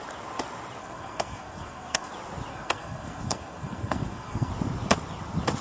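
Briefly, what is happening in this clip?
Fists striking handheld padded strike shields.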